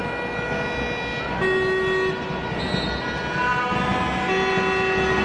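Several horns blown in a handball crowd: long held notes overlapping in a chord, switching to new notes about a second in and again about four seconds in, over general crowd noise.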